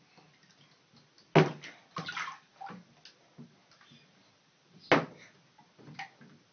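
Bathtub splashing and knocking as a baby plays with a plastic toy boat in shallow bathwater: a few sharp hits, the loudest about one, two and four and a half seconds in, with fainter ones between.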